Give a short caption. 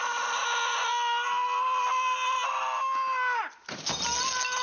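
A man screaming.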